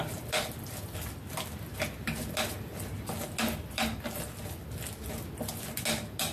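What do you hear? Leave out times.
Wooden chopsticks stirring raw pig lung pieces with seasonings in a dish, with irregular clicks and taps of the chopsticks against the dish.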